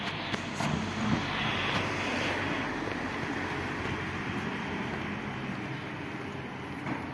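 A road vehicle passing along the street, its engine and tyre noise swelling over the first couple of seconds and then slowly fading.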